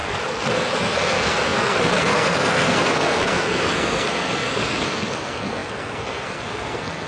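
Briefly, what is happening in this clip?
Harbour ambience: wind rushing over the microphone above a wash of water noise.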